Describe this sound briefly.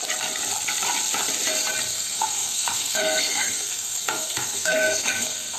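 Chopped green chillies sizzling and crackling in hot oil with cumin and mustard seeds in an aluminium pot.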